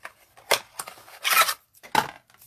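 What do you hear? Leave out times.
Small craft scissors snipping the little tabs off a die-cut paper foliage piece.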